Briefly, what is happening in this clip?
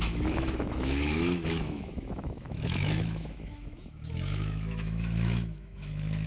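Suzuki Samurai's engine revving under load while the 4x4 crawls up a steep dirt slope.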